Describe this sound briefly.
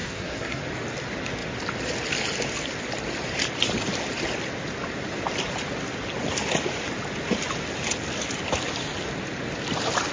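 Steady rush of a shallow river running over stones, with scattered splashes and knocks from wading through the water and from a hooked coho salmon being played and netted.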